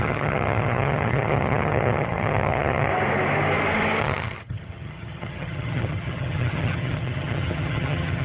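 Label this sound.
car engine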